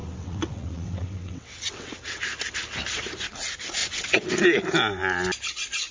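Knife scraping the scales off a large fish in quick repeated rasping strokes, starting about one and a half seconds in after a low steady hum. A voice speaks briefly in the middle of the scraping.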